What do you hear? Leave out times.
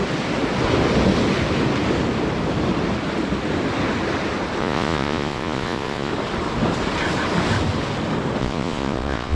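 Ocean surf breaking and washing against jetty rocks, with wind buffeting the microphone.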